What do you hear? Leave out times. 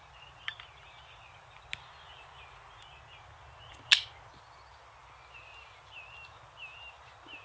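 Wild birds singing, a near-continuous run of short warbling phrases.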